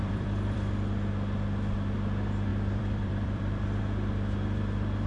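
Steady low hum of running machinery, unchanging throughout.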